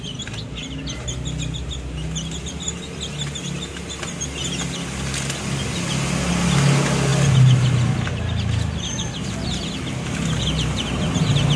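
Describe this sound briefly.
A flock of young chickens cheeping and clucking in a cage.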